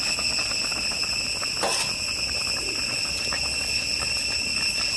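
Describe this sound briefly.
Wood fire crackling with scattered sharp pops under a pan of simmering eel soup.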